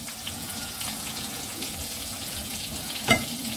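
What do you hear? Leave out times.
Mushrooms sizzling steadily in a frying pan.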